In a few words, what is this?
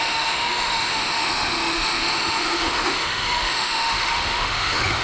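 chainsaw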